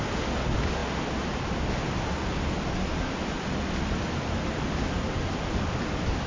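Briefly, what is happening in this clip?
Steady rush of Khlong Lan Waterfall's falling water, an even unbroken roar.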